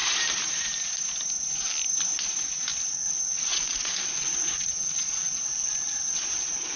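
Insects droning as one steady high note, with a few sharp clicks scattered through.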